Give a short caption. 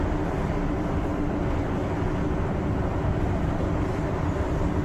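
MTR M-train (Metro-Cammell electric multiple unit) running at steady speed through a tunnel: a loud, even rumble of wheels on rail with a constant hum over it.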